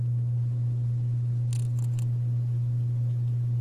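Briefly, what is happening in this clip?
Dwarf hamster nibbling a Goldfish cracker.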